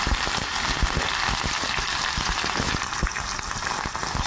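Sliced onions and panch phoron seeds frying in hot oil: a steady sizzling hiss with many small crackles and pops throughout.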